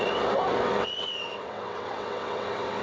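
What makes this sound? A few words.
tractor engine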